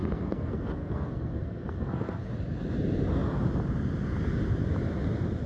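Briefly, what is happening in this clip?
Strong wind buffeting the microphone over the steady wash of breaking surf, a dense low rumble with no let-up.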